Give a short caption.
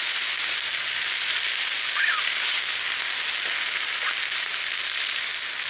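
Bacon and king oyster mushroom slices sizzling steadily in a frying pan.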